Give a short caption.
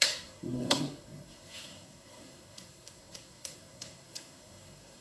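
A metal spoon stirring vegetables in a stainless steel frying pan, clinking against the pan in a quick run of sharp knocks.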